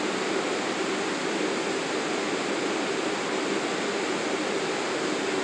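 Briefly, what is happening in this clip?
A subway train standing in the station with its equipment running.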